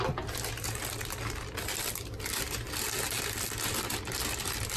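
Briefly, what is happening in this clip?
Thin plastic bags around laptop charger cables crinkling and crackling as hands pull them out and handle them, a dense run of small crackles.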